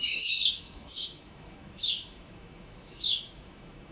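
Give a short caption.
Rosy-faced lovebird calling.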